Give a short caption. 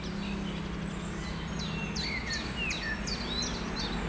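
Steady hiss and low hum of a pot of soup boiling on a gas stove.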